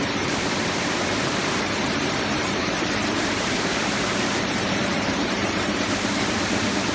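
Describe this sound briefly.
Running frozen french fries processing line: a steady, loud, even hiss of machinery with a low hum underneath, from the vibrating screen, conveyors and quick-freezer at work.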